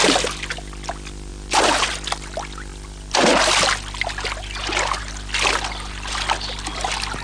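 Water splashing as boys plunge into a river and swim: three loud splashes in the first four seconds or so, then lighter, continuous splashing.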